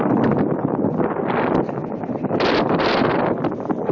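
Wind buffeting the microphone on an open ship's deck at sea, coming in uneven gusts, with the strongest gusts in the second half.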